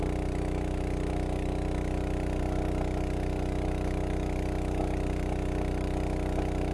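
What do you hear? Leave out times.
Small petrol-engine water pump running at a steady, even speed, pumping drilling mud through its hose during borehole drilling.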